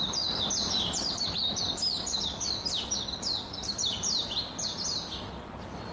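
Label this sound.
birds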